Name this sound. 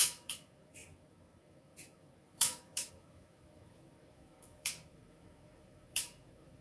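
vinyl decal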